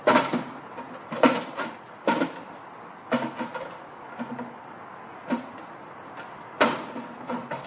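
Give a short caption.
A hanging enrichment feeder knocking and rattling on its fitting as a giraffe nudges it. The knocks are irregular and come in short clusters.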